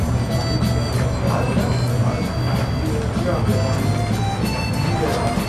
Genova delicatessen - Italian deli, Oakland Rockridge district
Genova delicatessen - Italian deli, Oakland, Rockridge district
Oakland, CA, USA, 16 November 2010